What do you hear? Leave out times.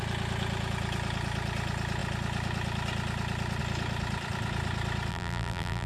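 Kubota compact tractor's diesel engine running steadily at low speed.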